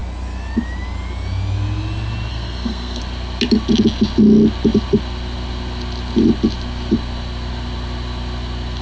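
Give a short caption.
Hard disk drive powering up: the spindle motor spins up with a rising whine.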